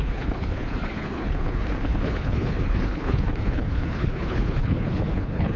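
Storm wind blasting across the microphone in loud, rumbling gusts, over rough water breaking and surging against shoreline rocks and pilings.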